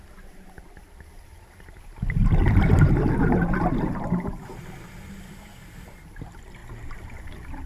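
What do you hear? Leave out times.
Scuba diver's breathing underwater.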